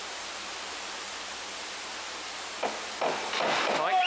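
Steady hiss of an old broadcast recording with faint pool-hall ambience; in the last second or so, a few short sharp knocks of a diving springboard and the splash of a diver's entry.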